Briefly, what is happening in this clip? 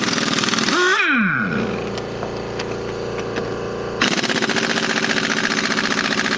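Pneumatic impact wrench run in reverse on the wheel lug nuts, hammering in several bursts with a rising and falling whine as the air motor spins up and down.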